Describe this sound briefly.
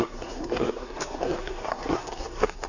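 Mouthful of crushed ice being chewed close to the microphone: rapid, irregular crunches and crackles with no pauses.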